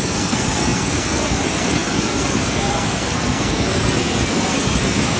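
Niagara Falls' water pounding down at close range: a loud, steady rush of falling water and spray.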